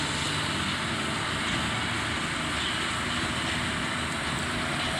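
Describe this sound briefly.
Farm tractor engine running steadily under load as it hauls a loaded silage trailer.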